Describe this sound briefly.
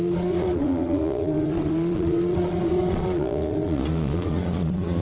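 Porsche 911 GT3 RS flat-six engine revving up and down again and again through the gears, with tyres squealing as the cold tyres slide in a drift, heard from inside the cabin.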